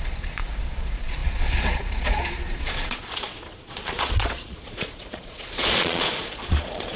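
Plastic trash rustling and crinkling as gloved hands sort through a pile of bottles, bags and wrappers, with a louder crinkle about six seconds in and a couple of soft thumps.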